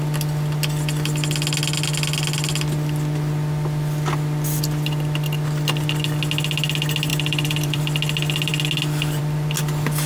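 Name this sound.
aerosol spray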